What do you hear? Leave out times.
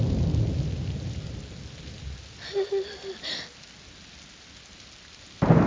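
Thunderstorm.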